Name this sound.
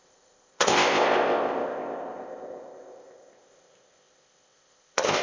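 rifle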